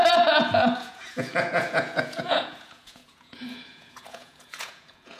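A high-pitched vocal exclamation followed by a run of laughter, lasting about three seconds. After that it is mostly quiet, with a few faint clicks.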